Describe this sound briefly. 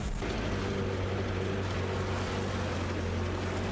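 Engine of a homemade trophy-raid off-road car running hard while it drives fast, its pitch stepping up and down with throttle and gear changes, mixed with wind on the microphone and tyre noise over wet mud.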